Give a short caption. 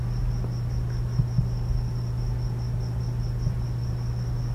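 A cricket chirping in a continuous, rapidly pulsing high trill over a steady low hum.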